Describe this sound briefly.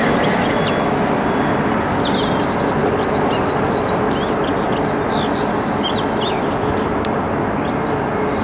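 A class 47 diesel locomotive running light away into the distance.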